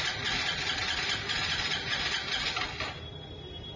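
Hero Super Splendor's single-cylinder engine being cranked over with a fast, even rhythm for about three seconds without firing. It pauses for about a second, then is cranked again near the end. The bike, its clutch plate worn out, will not start.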